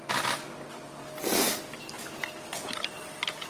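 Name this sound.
clicks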